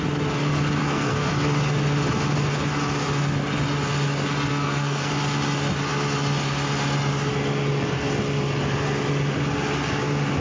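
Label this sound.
motorboat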